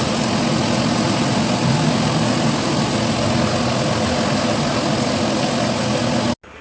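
Steady cooking noise from a wok of long beans and tofu stir-frying on a running stove, an even hiss with a low hum under it, cutting off suddenly near the end.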